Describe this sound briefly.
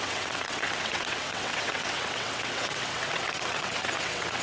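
Rain falling on the ground and garden foliage: a steady hiss filled with a dense patter of drops.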